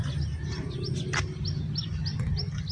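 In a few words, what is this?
vehicle, bird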